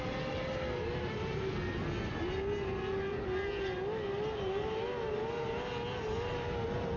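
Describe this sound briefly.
Dirt-track race car engine running at high revs for a long stretch, its pitch wavering up and down as the throttle is worked.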